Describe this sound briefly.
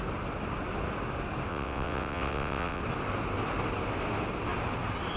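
Steady rumble and rushing air of a moving electric commuter train, heard from on board.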